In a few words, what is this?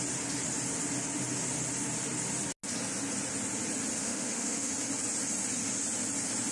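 rushing noise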